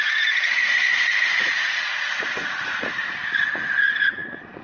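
Rear tires of a Tesla-powered 1972 Plymouth Satellite spinning in a rolling burnout, giving a loud, steady high-pitched squeal that wavers slightly. The squeal fades out about four seconds in.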